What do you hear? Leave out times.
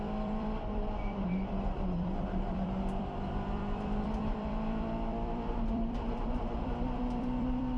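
Class A6/A6K rally car's small-capacity engine (up to 1600 cc) heard from inside the cabin, running hard on a stage.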